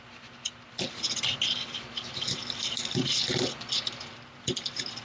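Small hard clicks, taps and light scraping from a metal pry tool and fingers working on an opened Kindle Fire tablet's frame and tape. There is a sharp tap about a second in, two or three louder clicks around three seconds in, and another near the end.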